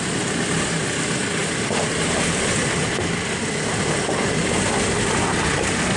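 Land Rover four-wheel drive crawling slowly over rock, its engine running low and steady, with a few scattered knocks and crunches of tyres on stone and sharper clicks near the end.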